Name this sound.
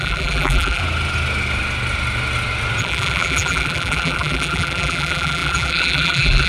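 vehicle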